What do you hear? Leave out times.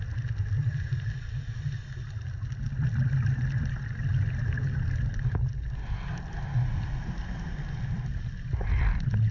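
Underwater ambient noise heard through a camera housing: a steady low rumble of moving water with a faint, even drone above it.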